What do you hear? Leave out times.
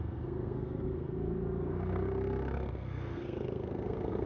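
A road vehicle's engine running loudly at a steady pitch.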